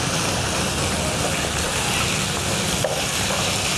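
Diced pork and shallots sizzling in oil in a nonstick frying pan, stirred with a wooden spatula, over a steady low rumble; a light tap of the spatula about three seconds in.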